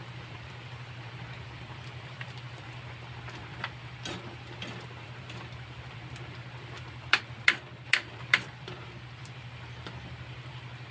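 Metal spatula stirring in a wok of simmering curry, with a few light clinks, then four sharp knocks on the wok about half a second apart past the middle. A steady low hum runs underneath.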